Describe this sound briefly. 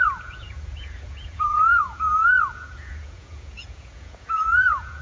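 Asian koel singing.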